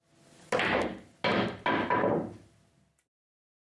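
Pool jump shot: a sharp crack of the cue tip on the cue ball, then two hard clacks about three-quarters of a second and a second later as the cue ball drives into the 8-ball against the cushion and the balls kiss. Each hit rings briefly.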